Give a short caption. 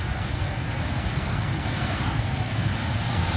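Jet engine noise of an Emirates Airbus A380 moving past on the airfield: a deep rumble with a rushing hiss.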